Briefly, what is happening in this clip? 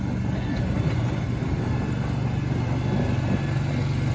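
Engine of a 1976 Ford CL20 skid steer running steadily as the machine pushes snow with its front blade.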